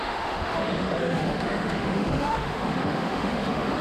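A steady wash of rain and outdoor noise on a wet path, heavy in the lows, with faint voices of people talking nearby.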